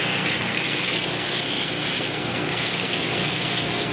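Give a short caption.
Claas Dominator 108 combine harvester running steadily while harvesting maize with its 6-row corn header: a continuous drone of engine and threshing machinery, heard from inside the cab.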